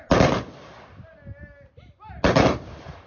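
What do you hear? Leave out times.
Honor guard's rifles firing a three-volley salute.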